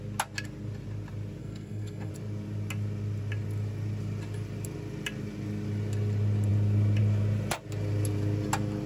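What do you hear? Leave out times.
A steady low machine hum from an unseen running engine or motor, slowly swelling and fading. About a dozen scattered light metallic clicks and clinks of a hand wrench on the mounting bolts come over it.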